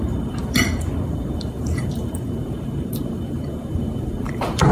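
A metal fork clicking and scraping on a ceramic plate while spearing pieces of food: one sharp click about a second in, a few faint ticks, and a louder knock near the end.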